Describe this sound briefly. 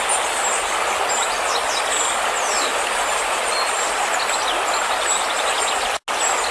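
Steady rushing of a river in flood.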